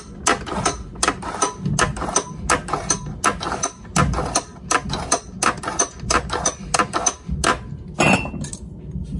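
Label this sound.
coffee grinder doser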